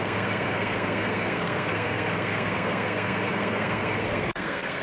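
Steady noise of a car burning, with a low steady hum like an idling engine underneath. About four and a half seconds in, the sound cuts abruptly to a quieter, hissier background.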